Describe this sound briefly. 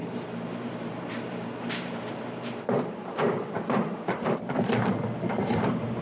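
A steady low hum.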